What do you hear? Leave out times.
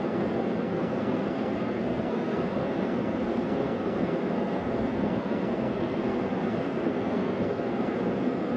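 Long freight train of tank wagons rolling past, a steady noise of wheels on rails with several steady tones running through it.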